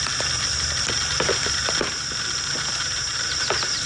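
Footsteps on dry fallen palm fronds and debris, with several sharp snaps and cracks, the sharpest about two seconds in, over a steady high-pitched whine in the background.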